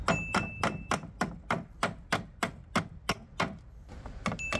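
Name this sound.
hammer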